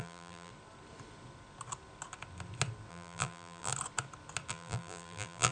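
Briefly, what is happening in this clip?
Small precision screwdriver clicking and ticking against the tiny screws and metal bracket inside an iPhone 6 as the screws are undone. The light clicks come in several quick clusters.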